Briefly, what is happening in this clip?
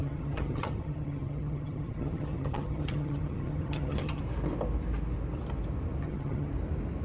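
Metal clinks and rattles of a spark plug socket and T-handle wrench worked in the spark plug wells of a Mitsubishi Lancer engine.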